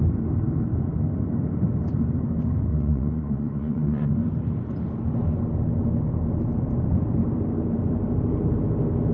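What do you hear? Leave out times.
Steady rumble of a car driving at low speed, heard from inside the cabin: engine hum and tyre noise.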